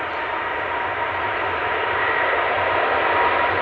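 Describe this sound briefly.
Rolls-Royce Trent XWB turbofans of an Airbus A350-900 running steadily at low power as the airliner taxis.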